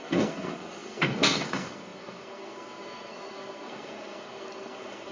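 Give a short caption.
Steady hum of a standing R142A subway car.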